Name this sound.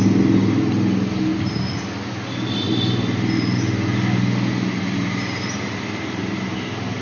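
vehicle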